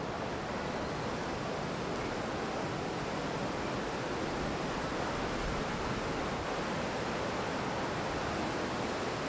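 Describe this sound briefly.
A loud, steady rushing noise that never lets up.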